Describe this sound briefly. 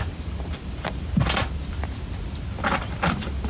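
King quail hen nest-building before laying her first egg: irregular soft taps and scratches as she works the paper bedding, with faint quiet 'pipo pipo' peeps, an unusual pre-laying call.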